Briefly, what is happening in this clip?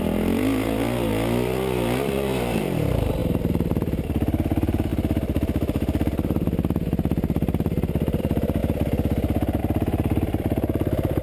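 Yamaha WR450F single-cylinder four-stroke dirt bike engine running under a helmet camera, the throttle blipped on and off so the pitch keeps rising and falling.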